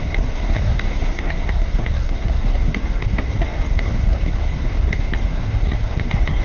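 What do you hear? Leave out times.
iPhone on-screen keyboard key clicks as letters are typed one by one: short, sharp high ticks in quick runs with brief pauses between them, over a faint steady hiss.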